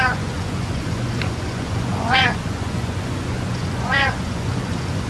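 A domestic cat meowing: three short, high meows about two seconds apart.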